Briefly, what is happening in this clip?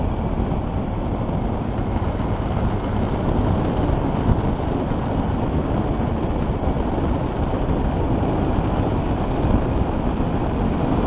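Motorcycle riding along at road speed, heard from the bike itself: a steady dense rush of engine and wind noise.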